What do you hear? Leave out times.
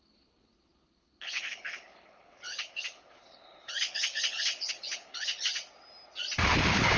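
Birds chirping with short high calls over a quiet background.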